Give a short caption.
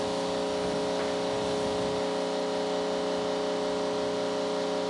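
Pressure washer running, its pump motor humming a steady tone under the hiss of the water jet.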